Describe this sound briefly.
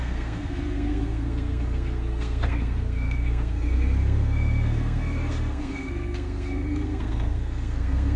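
Freightliner Cascadia semi truck engine running, its low note falling and rising as the engine speed changes.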